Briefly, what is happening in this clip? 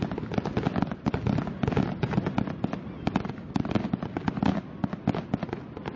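Aerial fireworks display going off in a dense, continuous run of bangs and crackles.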